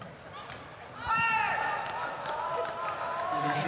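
An indistinct raised voice in the hall, its pitch rising and falling, over a quiet background with a few faint knocks in the first second.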